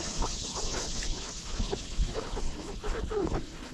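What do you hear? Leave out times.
Flock of chickens clucking while they forage, with many short calls overlapping one another.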